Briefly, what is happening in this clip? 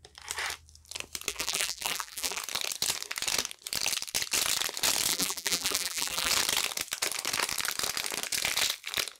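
Plastic wrapper of a Teo soap bar being torn open and crinkled.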